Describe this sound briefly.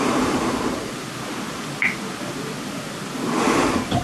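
Three short, sharp clicks from a finger tapping a smartphone's touchscreen.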